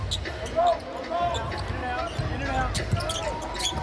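Basketball bouncing on a hardwood court, a few sharp thuds amid voices and the hum of an indoor arena.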